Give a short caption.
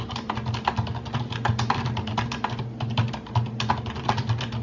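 Typing on a Logitech K400 Plus wireless keyboard: quick runs of clicks from its flat, low-profile membrane keys, coming in bursts with short pauses between.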